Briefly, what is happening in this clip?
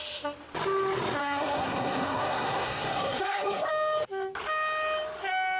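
British Rail Class 37 diesel locomotives sounding their two-tone air horns.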